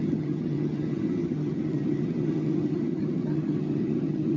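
Boeing 737's CFM56 turbofan engines running steadily as the airliner taxis, heard from inside the cabin as a loud even rush with a steady low hum.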